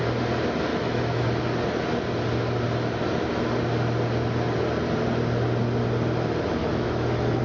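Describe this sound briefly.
Light aircraft engine and propeller droning steadily inside the cockpit, with a regular throbbing in the tone.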